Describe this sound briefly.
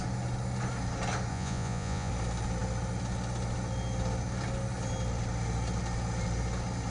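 Heavy equipment engine running steadily at a constant speed, a low, even hum with no change in pitch.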